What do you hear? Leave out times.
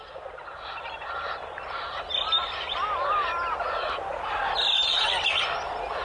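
Several birds chirping and whistling over a soft hiss, fading in from silence and growing louder.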